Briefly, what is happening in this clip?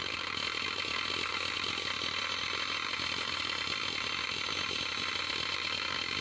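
Seagate ST51080N 1 GB SCSI hard drive: dense, fast head-seek clicking over a steady spindle hum while Windows 3.11 boots. The clicking thins out.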